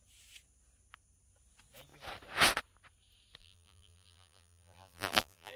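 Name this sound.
voice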